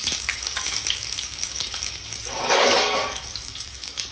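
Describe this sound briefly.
Whole pointed gourds (parwal) sizzling as they fry in hot oil in a kadhai, with a steady hiss broken by a few knocks of the pan and its glass lid.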